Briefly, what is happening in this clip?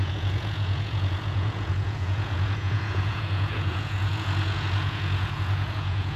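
Small propeller aircraft engine running in the distance, a steady low drone.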